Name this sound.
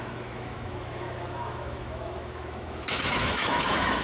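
barbell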